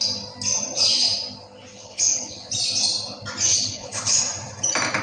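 Potato-and-egg pakoras frying in medium-hot oil in a frying pan: sizzling that comes in irregular hissing bursts of crackle, picking up as a second pakora is lowered into the oil about three and a half seconds in.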